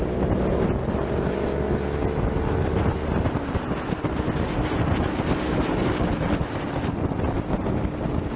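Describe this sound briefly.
Sport motorcycle engine running at road speed, its pitch rising and falling several times with throttle and gear changes, under heavy wind noise on the microphone.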